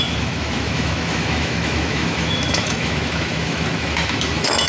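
Steel tractor clutch parts clinking as the pressure plate's release fingers and springs are handled and fitted: a few light metallic clicks, the loudest cluster near the end, over a steady low hum.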